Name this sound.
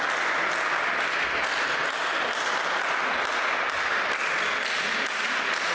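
applause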